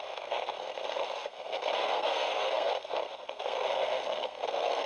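Radio static: an even hiss heard through a radio's narrow speaker range, dipping briefly a few times.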